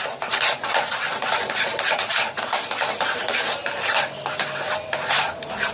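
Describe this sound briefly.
Steel spoon stirring flour and water into a batter in a bowl: irregular scraping and clicking of the spoon against the bowl as the lumps are worked out.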